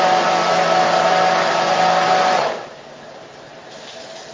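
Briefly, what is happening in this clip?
Small electric blender motor running steadily while blending hummus (chickpeas and tahini).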